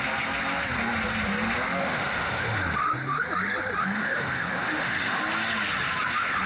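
BMW E34 535i's M30B35 straight-six revving up and down while the car spins donuts, its rear tyres spinning and squealing against the asphalt.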